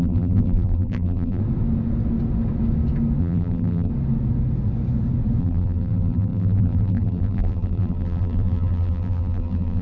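The 5.0-litre naturally aspirated V8 of a 2021 Lexus RC F Fuji Speedway Edition runs steadily on a racetrack straight, heard from inside the cabin along with road noise.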